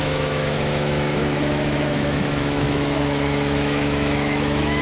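Diesel engines of an Eicher 5660 and a Mahindra Arjun Ultra 555 tractor running steadily at full load as the two tractors, chained back to back, pull against each other in a tug-of-war.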